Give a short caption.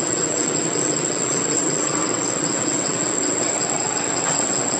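Insects droning in the trees, one steady unbroken high-pitched tone over a constant low hiss.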